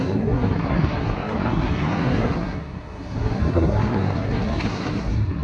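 Wind buffeting an action camera's microphone during a snowboard descent, mixed with the hiss of the board sliding over snow. The rush dips briefly about two and a half seconds in, then comes back.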